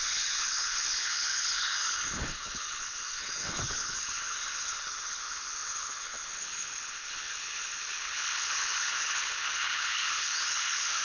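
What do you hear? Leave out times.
Steady hiss of dental treatment equipment at work on a tooth.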